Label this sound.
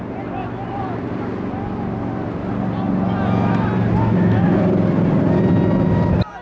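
crowd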